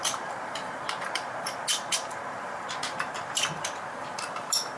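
Irregular small metal clicks and ticks, a few a second, of a screwdriver working the heatsink screws on the back of a Sapphire Nitro Radeon RX 480 graphics card, loosening each a little at a time.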